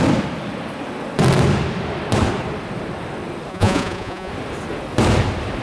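Aerial firework shells bursting overhead: five loud reports a second or so apart, each trailing off in a short echo.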